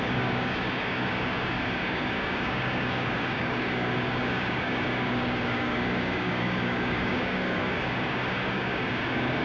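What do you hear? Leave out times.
Electric motor and propeller of a ParkZone Super Cub LP radio-controlled plane running steadily in flight, heard loud and close from a camera mounted on the plane.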